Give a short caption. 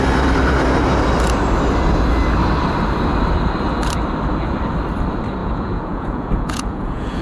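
Steady city street traffic below a bridge, with a few sharp clicks.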